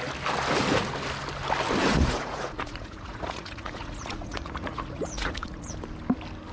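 River water splashing and sloshing, loudest about two seconds in, stopping abruptly about two and a half seconds in. After that it is much quieter, with a faint steady hum, scattered light clicks and one sharp click near the end.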